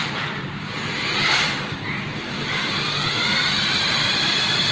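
Small electric motor of a toy remote-control car whining in several surges as it drives across a tiled floor, the pitch rising as it speeds up and falling as it eases off, with a hiss underneath.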